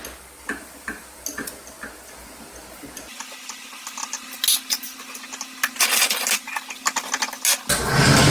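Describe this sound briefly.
A string of sharp clicks and knocks as a yellow plastic case is handled on a workbench.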